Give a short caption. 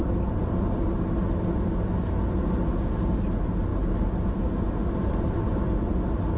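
Steady driving noise heard inside a car's cabin: the tyres on a wet road and the engine make a constant low rumble with a faint even hum.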